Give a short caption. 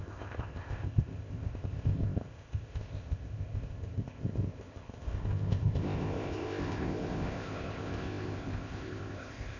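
Snowmobile engine running and being revved, its pitch rising and falling several times.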